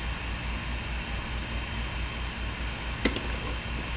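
A single sharp computer mouse click about three seconds in, over a faint, steady low hum.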